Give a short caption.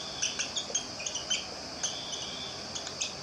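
Whiteboard marker squeaking against the board as handwriting is written.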